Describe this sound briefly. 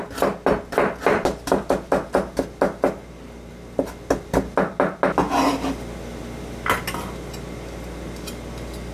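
Square-bladed kitchen knife slicing vegetables into thin strips on a plastic cutting board.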